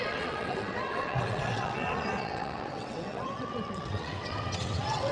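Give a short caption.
Live basketball play on a hardwood court: the ball bouncing as it is dribbled and short sneaker squeaks.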